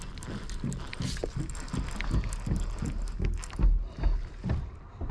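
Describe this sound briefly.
Spinning rod and reel being worked against a hooked red drum.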